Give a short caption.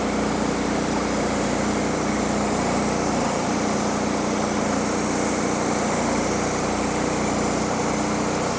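Small carbureted gasoline engine on a band sawmill running steadily under load as its extremely dull band blade cuts through a log.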